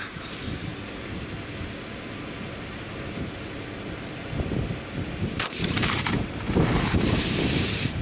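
A single shot from an old single-barrel 12-gauge shotgun, one sharp crack about five and a half seconds in.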